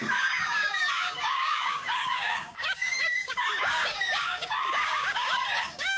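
Loud, high-pitched shrieking cries from several voices at once, with a brief dip about two and a half seconds in.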